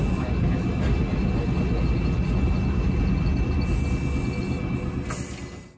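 Kumamoto City Tram 8500-series streetcar running on street track, heard from inside the cab: a steady low rumble of the wheels and its nose-suspended (tsurikake) direct-controlled traction motors. The sound fades out about five and a half seconds in.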